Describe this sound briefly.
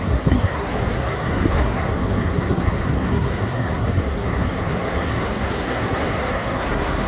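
Surf washing in the shallows with wind buffeting the phone's microphone, a steady rushing noise.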